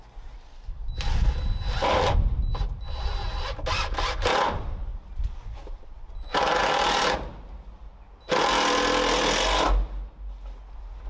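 Cordless drill running in bursts as it drives screws into wood: a run about a second in, a quick string of short trigger pulses, then two more steady runs, the last about a second and a half long.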